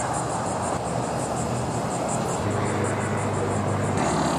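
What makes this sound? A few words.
fence gate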